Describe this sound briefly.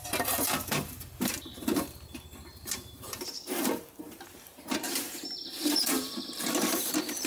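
Small folding steel camping stove being unfolded and assembled by hand: thin metal panels, hinges and legs clicking and clanking in many quick, irregular strokes.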